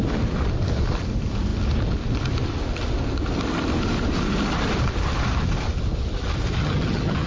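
Wind buffeting the microphone of a camera worn by a moving skier, a steady low rumble, with skis hissing over packed snow.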